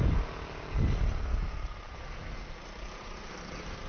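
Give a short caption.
Motorcycle being ridden on the road.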